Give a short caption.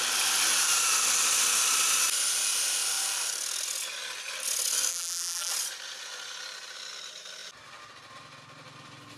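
Abrasive chop saw cutting through a steel rectangular tube.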